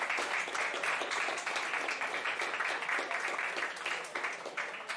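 Audience applauding: many hands clapping together in a dense patter that thins out near the end.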